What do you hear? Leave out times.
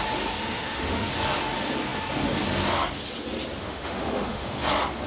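Carpet-cleaning extractor's vacuum hose and wand running: a steady rushing suction with a faint whine, shifting in tone a few times.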